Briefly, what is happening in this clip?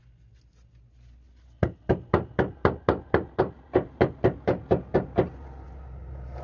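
A mallet tapping a flagstone to seat it in its bed: one knock.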